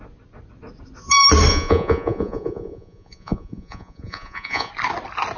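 A squeaky toy ball gives one short, high-pitched squeak with a thump about a second in. From about four seconds in, a border collie crunches a dog biscuit in a quick run of crunches.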